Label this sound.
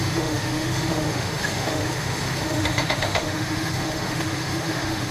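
stand mixer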